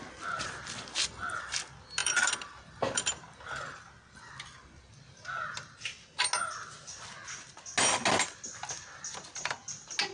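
Sharp metallic clicks and taps of a hand tool fitting the spark plug into a scooter engine's cylinder head, the loudest about seven and a half seconds in. Faint bird calls come and go in the background.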